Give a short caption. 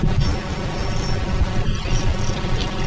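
Spinning reel being cranked during a lure retrieve.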